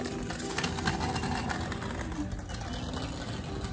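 Small hard wheels of a kick scooter rolling on asphalt, a steady rumble.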